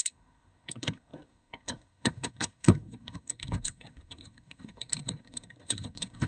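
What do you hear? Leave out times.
Phillips screwdriver turning out the screws of a car's lower dashboard trim: a run of irregular light metallic clicks and ticks.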